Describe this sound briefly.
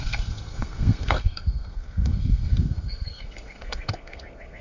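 Shallow creek water sloshing and splashing around a wading angler, with irregular knocks and handling thumps as a caught fish is dealt with.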